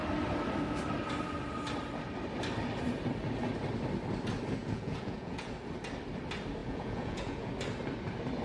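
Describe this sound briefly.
Indian Railways express train passing close by: a steady, loud rumble of wheels on rails with clickety-clack over the rail joints.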